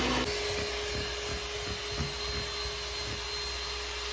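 An electric mixer-grinder blending mango and milk stops abruptly about half a second in, and an electric hand mixer takes over, beating cream in a plastic bowl with a steady motor tone.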